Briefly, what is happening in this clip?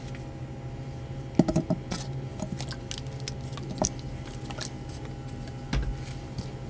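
Hands crushing a block of red-dyed gym chalk that is still damp: an irregular run of crunches, crackles and soft squishes as it breaks into crumbles.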